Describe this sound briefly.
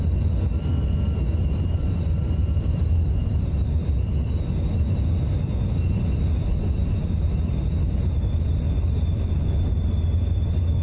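Coach bus driving at highway speed, heard inside the cab: a loud, steady low drone of engine and road noise.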